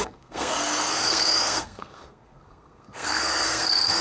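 Power drill with a large bit boring oversized holes through a fibreglass boat deck with a plywood core, running in three separate bursts of a second or two each, each starting and stopping abruptly, with a steady whine.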